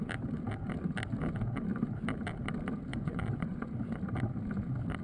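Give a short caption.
Mountain bike rolling fast over a wet dirt and gravel road, heard from a camera mounted on the bike: steady tyre and wind rumble with constant small rattles and clicks from the bumpy surface.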